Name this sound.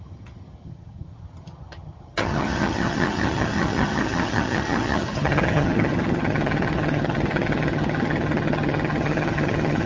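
tractor engine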